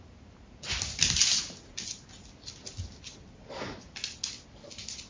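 Soft scuffling and rustling of a kitten and a small dog play-wrestling on a doormat: paws and claws scraping the mat and floor in a few brief bursts, loudest about a second in.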